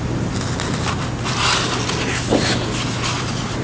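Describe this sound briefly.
A large paper page of a big art book being turned.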